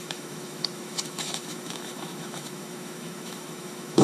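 Brass ball valve handled and set down on a paper-covered wooden workbench: faint rustling and small clicks, then two loud knocks in quick succession near the end as it comes down.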